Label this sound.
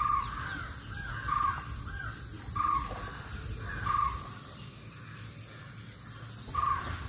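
bird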